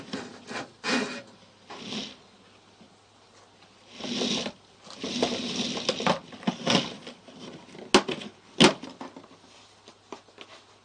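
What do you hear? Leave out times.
Sewer inspection camera gear being handled: irregular rustling and clattering.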